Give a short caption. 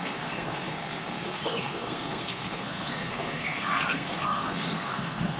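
A steady, high-pitched insect drone, with scattered short chirps and whistles of small birds over it.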